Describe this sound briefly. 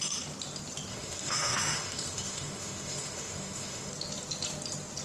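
Breaded luncheon meat slices frying in shallow oil in a pan: a steady crackling sizzle with many small pops.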